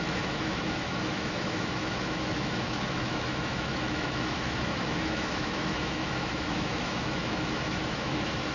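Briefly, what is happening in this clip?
Limited express train running steadily along the line, heard from the front of the train: an even rolling noise of wheels on rail with a steady hum under it.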